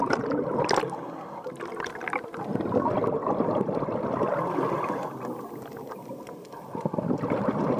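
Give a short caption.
Scuba diver breathing underwater through a regulator.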